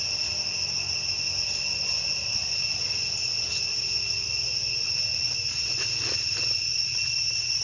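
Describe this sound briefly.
Insects droning: a steady, unbroken high-pitched whine at two fixed pitches, over a low background rumble.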